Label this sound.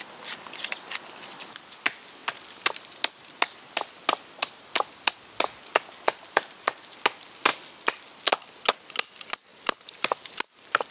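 chopping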